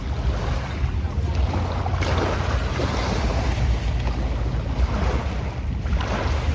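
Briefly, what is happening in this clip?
Sea waves washing in.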